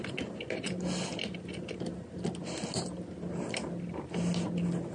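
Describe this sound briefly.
Needle-nose pliers and fingers working thin thermostat wires to straighten them: faint, irregular small clicks and taps of the metal jaws on the wire.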